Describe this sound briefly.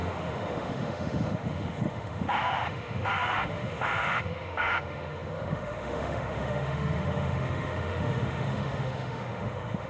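Komatsu WA470-8 wheel loader's diesel engine working steadily as the loader digs into the pile and carries its bucket.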